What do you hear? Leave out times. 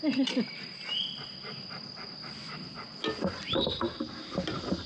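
A steady high-pitched insect drone, with scattered sharp clinks and knocks from a metal utensil working in a cast-iron Dutch oven.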